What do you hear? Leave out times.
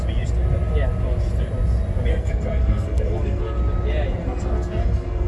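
Steady low hum and rumble of a modern train's onboard equipment inside its driver's cab.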